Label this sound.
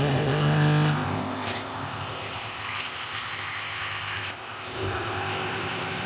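diesel engine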